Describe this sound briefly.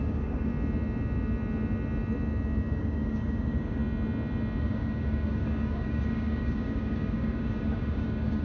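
Turbofan engines of an Airbus A320-family airliner at climb power, heard inside the cabin just after takeoff: a steady roar with a deep rumble, a low drone and a set of high whining tones from the fans.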